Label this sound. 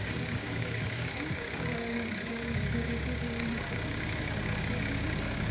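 SUV engine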